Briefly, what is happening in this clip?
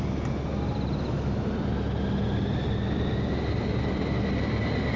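Utsunomiya LRT light-rail tram passing through the level crossing.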